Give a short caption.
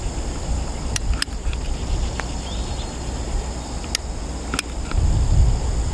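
Insects singing in a steady high chorus.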